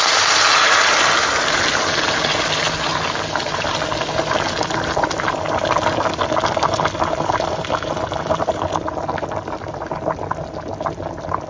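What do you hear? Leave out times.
A pot of water with chicken pieces bubbling and crackling as it heats toward a boil.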